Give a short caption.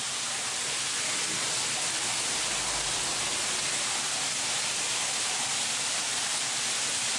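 Mineral spring water of a petrifying fountain cascading and trickling over stepped wooden racks of moulds: a steady, even hiss of falling water.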